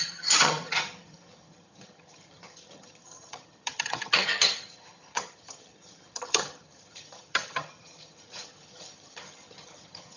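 Irregular knocks and clatter of an electric clothes iron being handled and moved about on a plastic tray, loudest about half a second in and again around three and a half to four and a half seconds in.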